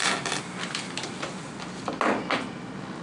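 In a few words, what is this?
plastic bag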